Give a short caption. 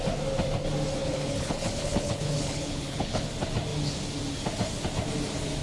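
A sixteen-car E4 series Max double-decker Shinkansen pulls out past the platform, its wheels clattering rapidly over the track.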